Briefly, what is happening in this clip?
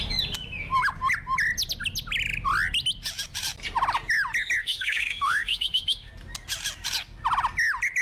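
White-rumped shama (murai batu) giving aggressive fighting calls: dense strings of harsh rattling clicks ('kretekan') and sharp shot-like notes ('tembakan'), mixed with quick downward-sliding whistles.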